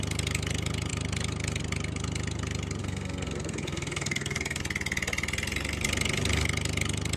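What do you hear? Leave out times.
Tractor engine running and revving up and down a few times.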